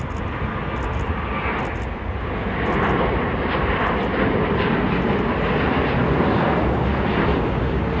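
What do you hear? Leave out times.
Airbus A350 airliner's jet engines at takeoff power as it lifts off and climbs out.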